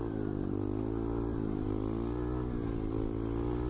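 SSR 125cc pit bike's single-cylinder four-stroke engine running under steady throttle while the bike is held in a wheelie, its pitch rising and dipping slightly as the throttle is worked to keep the front wheel up.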